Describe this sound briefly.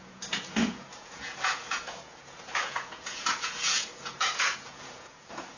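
Dishes and kitchen utensils being handled: a series of clinks and clatters.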